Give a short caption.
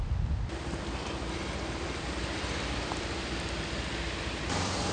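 Steady rushing noise of rain and traffic on wet roads.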